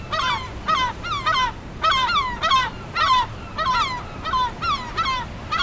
Soundscapes > Nature
BIRDSea Angry kelp gulls flying around their nests, wind and waves on Omaui Island, New Zealand
Recorded 08:37 04/01/26 Though I am placed on the rocky shore, the kelp gulls do not seem happy about my visit, since they have several nests on the central vegetation of the island. They fly above and caw, while some land on nearby rocks to keep an eye on me. Meanwhile the wind blows, resulting in moderate waves. Zoom H5 recorder, track length cut otherwise unedited.
Angry, Waves, Sea, Rocky, Field-Recording, Kelp, Laughing, Windy, Island, Morning, Zealand